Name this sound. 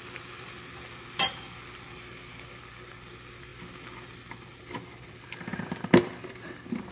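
frying egg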